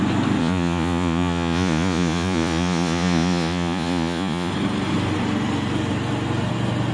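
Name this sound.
tractor engine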